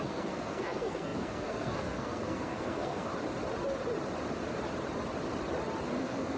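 Waterfall water rushing steadily over rocks in a cascading stream. A brief high-pitched voice cries out right at the start, with faint voices later.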